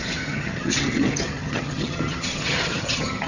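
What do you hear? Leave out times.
Bare fingers kneading and squeezing boiled rice mixed with vegetable curry on a stainless steel plate: wet squishing and squelching, broken by many short sharp clicks.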